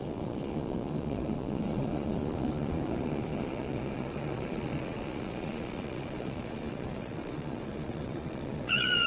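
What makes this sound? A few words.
grebe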